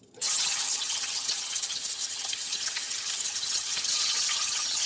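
Marinated chicken wings sizzling as they go into hot oil in a frying pan: the sizzle starts suddenly under half a second in, when the first piece hits the oil, and grows a little louder as a second piece goes in.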